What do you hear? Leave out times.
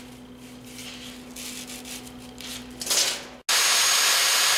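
Paper being handled, creased and cut while a template is made, irregular rustles and scrapes over a steady low hum.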